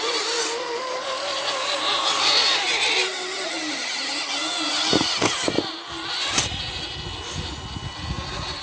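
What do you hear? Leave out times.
Electric motor of a scale RC crawler whining, its pitch wavering and sliding with the throttle.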